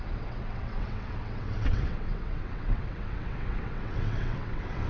In front of the convenience store, Hot weather, Traffic Sound